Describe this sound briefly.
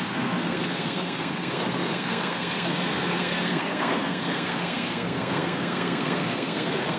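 Sawmill machinery running: a loud, steady din of motors and conveyors with a constant low hum, broken by frequent short clanks and knocks of steel and boards.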